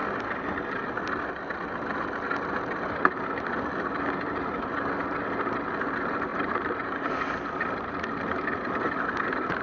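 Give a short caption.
Bicycle riding on wet pavement: a steady hiss of tyres on the wet road and air rushing past the mounted camera, broken by a few sharp knocks as the bike and camera jolt over bumps.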